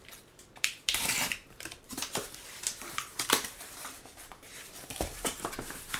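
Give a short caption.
A cardboard shipping case being handled and opened by hand: scattered taps, scrapes and rustles of cardboard.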